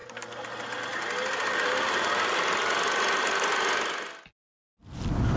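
A fast, even mechanical rattle that starts with a click, swells over about three seconds and fades out near the end, followed by a low outdoor rumble.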